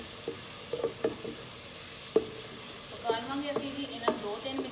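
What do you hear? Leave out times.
A wooden spatula stirring and scraping frying onion-and-spice masala with fresh tomato slices in a nonstick pot, in irregular strokes over a steady sizzle.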